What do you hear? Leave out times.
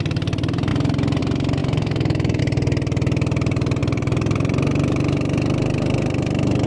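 A small open boat's engine running steadily under way: a constant low drone whose pitch wavers slightly.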